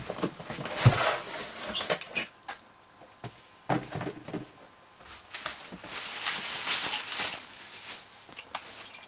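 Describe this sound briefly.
Packing paper and bubble wrap rustling and crinkling in irregular bursts, with small clicks and knocks of hardware being handled.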